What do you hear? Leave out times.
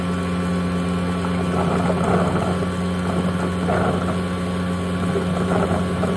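Ecovacs X1 Omni docking station running its mop-wash cycle.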